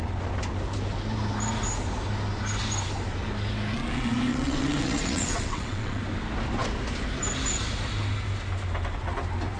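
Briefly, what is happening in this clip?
Subaru WRX rally car's turbocharged flat-four engine under hard acceleration on a loose dirt course, climbing in pitch in several pulls through the gears, with tyre and gravel noise and frequent sharp clicks throughout.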